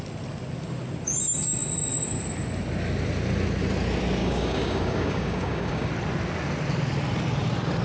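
Motor vehicle traffic: a low engine rumble that grows louder from about two and a half seconds in and then holds steady. About a second in, a brief high-pitched squeal is the loudest sound.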